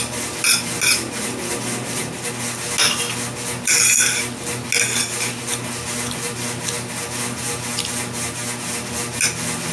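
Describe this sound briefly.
Metal fork scraping and clinking against a ceramic plate in scattered short bursts while eating, over a steady low hum.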